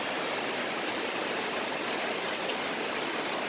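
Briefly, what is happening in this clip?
Steady rushing of a river's whitewater rapids.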